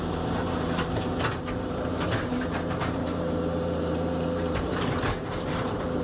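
Excavator's diesel engine running under load, heard from inside the cab, with a steady high whine over it and scattered knocks as the machine digs. The engine note eases a little about four and a half seconds in.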